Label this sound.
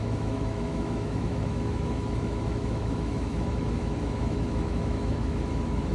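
singing bowl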